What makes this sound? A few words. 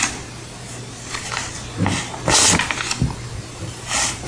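paper money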